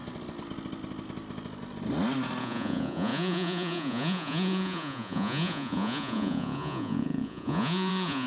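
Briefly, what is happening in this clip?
KTM 85 two-stroke dirt bike engine climbing a rocky trail.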